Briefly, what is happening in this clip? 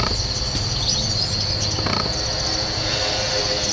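Steady high-pitched trill of crickets.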